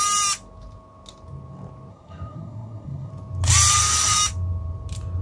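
Small electric screwdriver spinning up with a short rising whine, running in two bursts of about a second each, a few seconds apart, while backing out a tablet's motherboard screws.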